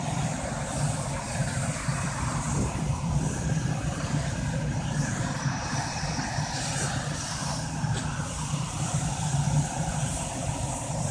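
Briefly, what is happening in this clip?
Swiss Air Force F/A-18 Hornet's twin General Electric F404 jet engines running at taxi power: a steady low roar with a thin high whine above it.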